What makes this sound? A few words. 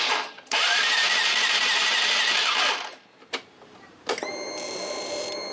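scooter engine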